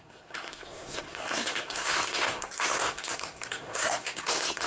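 Thin plastic candy wrapper crinkling as it is handled, in irregular crackles that come and go.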